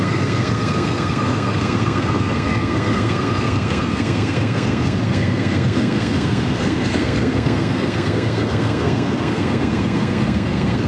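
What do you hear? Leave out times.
Double-stack intermodal container cars rolling past close by: a steady rumble and clatter of steel wheels on rail, with thin high wheel squeals now and then on the curve.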